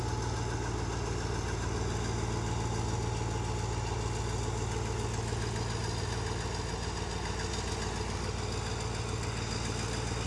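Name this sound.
diesel locomotive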